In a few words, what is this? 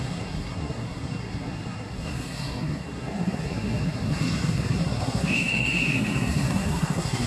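go-kart engine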